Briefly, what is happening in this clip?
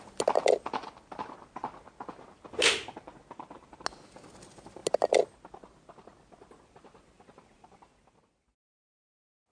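Watermelon being bitten and chewed.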